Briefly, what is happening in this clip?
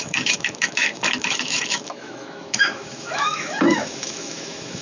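Kitchen handling sounds while making roti: plastic sheeting crinkling and rustling around the dough, with many sharp clicks and clinks of utensils and the pan.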